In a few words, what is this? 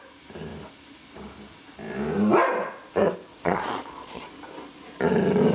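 dog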